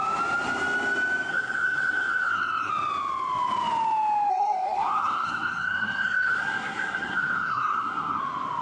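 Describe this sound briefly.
Fire truck siren on a slow wail: each cycle rises quickly.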